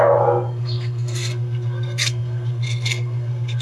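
Kitchen knife shaving the skin off a raw sweet potato: a few faint, short scraping strokes over a steady low hum.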